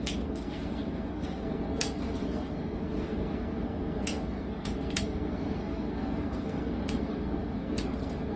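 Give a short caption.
Grooming scissors snipping at irregular intervals, a dozen or so sharp snips, cutting mats out of thick matted dog fur. A steady low hum runs underneath.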